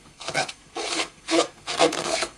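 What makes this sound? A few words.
cloth wiping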